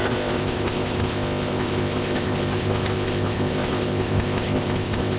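Steady electrical mains hum with a faint hiss in the recording, with no other sound over it; a louder sound starts right at the very end.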